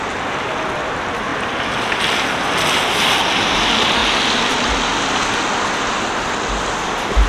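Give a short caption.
Downtown street ambience.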